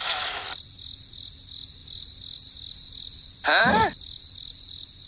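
A steady, high-pitched pulsing chirp, like an insect's, with a short noisy burst at the start and one short call rising and falling in pitch about four seconds in.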